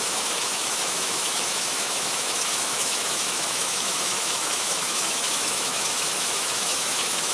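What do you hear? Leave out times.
Continuous rain falling steadily, an even hiss of drops that does not let up.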